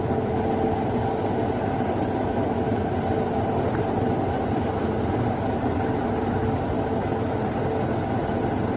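Steady low background rumble with a faint constant hum, even in level throughout, with no distinct pencil strokes standing out.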